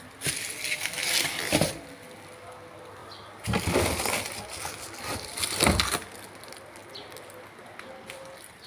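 Bubble wrap and plastic film crinkling and rustling as they are pulled and handled, in two bouts of a couple of seconds each. Each bout ends with a dull knock, about one and a half seconds in and again about five and a half seconds in.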